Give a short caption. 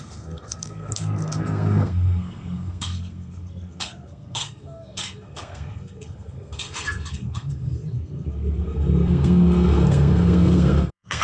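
Domestic chickens with a rooster crowing.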